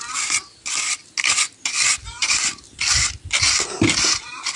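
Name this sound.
garden fork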